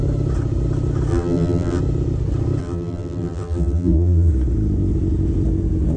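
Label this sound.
motorcycle engine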